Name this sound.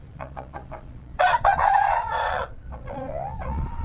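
rooster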